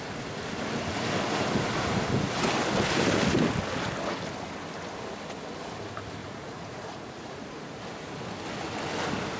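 Ocean waves breaking and washing over rocks through a narrow gap between boulders. The surf swells to its loudest about two and a half to three and a half seconds in, eases off, then rises again with a smaller wave near the end.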